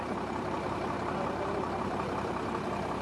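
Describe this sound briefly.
A lorry's engine idling steadily.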